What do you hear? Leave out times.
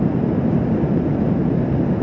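Kawasaki Vulcan S 650's parallel-twin engine running steadily at cruising speed on the highway, blended with the even rush of wind and road noise.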